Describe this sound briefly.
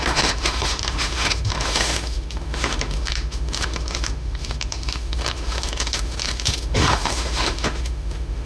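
Hands unpacking and handling a quartz clock movement kit: plastic and card packaging crinkling and tearing, with scattered small clicks and taps as parts are set down.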